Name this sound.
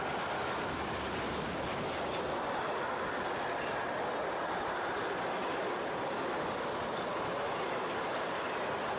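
freight train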